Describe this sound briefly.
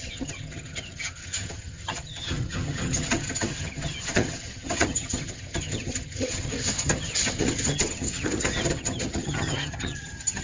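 Aseel chickens and roosters in wire-mesh cages clucking, with wing flapping and many short knocks and scratches as the birds move about and peck at grain on the cage floor.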